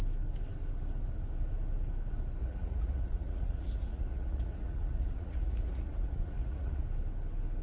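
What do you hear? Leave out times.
Steady low road-and-tyre rumble inside a moving car's cabin.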